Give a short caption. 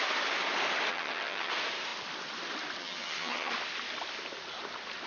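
Baltic Sea waves breaking and washing onto a beach. The surf rises and falls in five swells.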